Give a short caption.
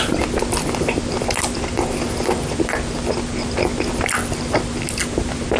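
Close-up chewing and biting of pizza: irregular crisp crunches and clicks.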